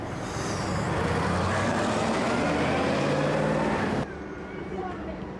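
A bus running close by, its engine a loud steady hum under broad road noise that cuts off suddenly about three and a half seconds in, leaving quieter street sound.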